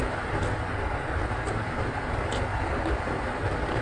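Heavy rain falling in a steady rushing rumble, with a few soft clicks of close-up chewing over it.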